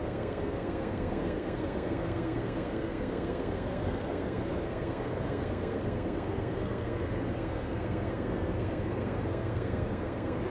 Castlewood Loop, Eureka, Missouri, USA - Castlewood Loop Train
Sound of a train passing in the woods.